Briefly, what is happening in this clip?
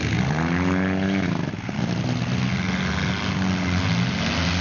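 Several four-cylinder demolition derby cars revving hard at once, their engine notes rising and falling over one another, with a few sharp crashes of cars ramming each other.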